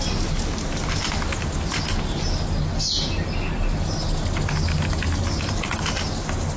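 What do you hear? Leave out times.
Computer keyboard typing in irregular runs of clicks, with a few bird chirps and a steady low hum underneath.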